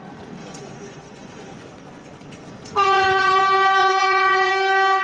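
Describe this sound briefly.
Electric locomotive's horn.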